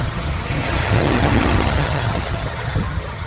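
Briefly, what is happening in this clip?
Small waves washing in and out on a pebble beach, with wind buffeting the microphone in gusts.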